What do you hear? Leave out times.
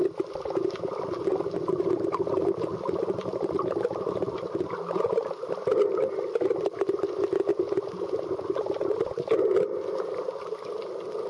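Muffled underwater noise picked up by a submerged camera: a steady, dense rumble with fine crackling throughout.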